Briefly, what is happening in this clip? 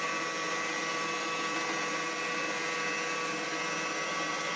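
Electric stand mixer running with a wire whisk, beating margarine, butter, egg yolks and sugar together in a stainless-steel bowl.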